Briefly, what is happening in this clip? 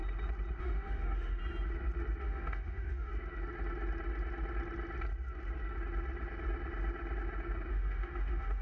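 Motorcycle engine running at steady revs while riding.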